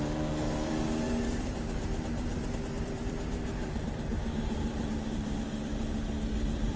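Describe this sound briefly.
Polini-tuned moped engine running under way.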